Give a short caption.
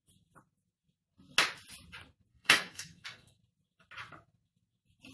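Kitchen knife chopping carrot on a plastic cutting board: sharp knocks in small clusters, with short quiet gaps between.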